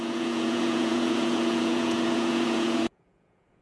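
Laminar flow hood blower running: a steady airy hiss with a low hum, cutting off abruptly about three seconds in.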